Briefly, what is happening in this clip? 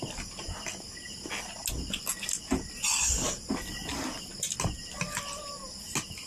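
Steady high chirring of insects, crickets among them, with scattered sharp clicks of a metal spoon against a plate as rice is scooped, and chewing.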